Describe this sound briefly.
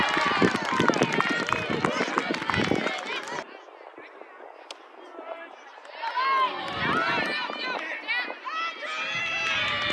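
Spectators and players at a softball game shouting and cheering, many voices at once.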